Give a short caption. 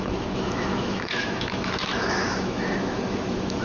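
Small plastic LEGO pieces clicking and tapping as they are handled and pressed together, with several sniffs between, over a steady low hum.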